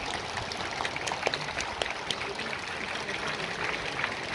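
Football stadium crowd applauding, a steady patter of many hands clapping.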